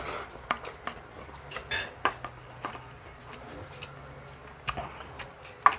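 Spoon and fork clinking and scraping against a plate while eating: scattered light clicks, with two sharper clinks near the end.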